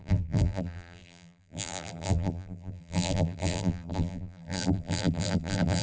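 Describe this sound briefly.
Ratchet wrench clicking in quick strokes as it turns the screw of a compression ring puller, drawing the old compression ferrule off a copper supply pipe.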